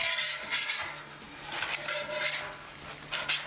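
Metal spatula scraping and sliding under a stuffed quesadilla on a hot flat top griddle, several scraping strokes over a steady sizzle of food frying on the griddle.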